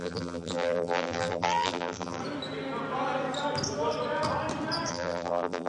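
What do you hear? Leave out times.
A basketball bouncing on a gym court during live play, with players' and bench voices calling out throughout, echoing in a large hall.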